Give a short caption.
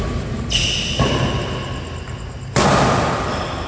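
Badminton rackets striking the shuttlecock in a doubles rally.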